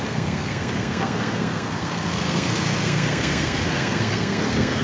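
Motor scooters riding past through shallow floodwater on a wet road: engines running with a steady wash of tyre and water noise, growing a little louder as they pass.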